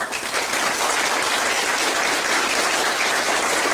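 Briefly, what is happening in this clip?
Audience applauding.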